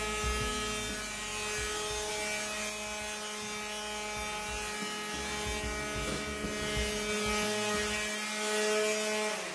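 Corded electric hand sander running steadily on a wooden door panel: a steady motor whine over the hiss of abrasive on wood, winding down in pitch as it is switched off near the end.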